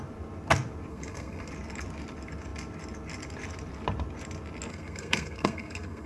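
A handful of sharp separate clicks and taps from the Dell Mini 910 netbook being handled and reassembled, the loudest about half a second in, over a steady low hum.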